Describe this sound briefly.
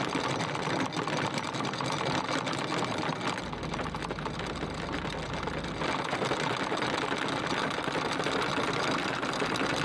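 Anchor chain rattling out through the bow windlass as the anchor is dropped.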